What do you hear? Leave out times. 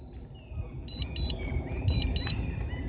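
Drone remote controller beeping an alarm.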